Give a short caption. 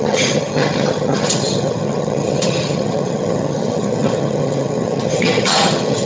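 Kitchen handling sounds: scattered knocks and clatters of utensils and cupboard doors over a steady low hum.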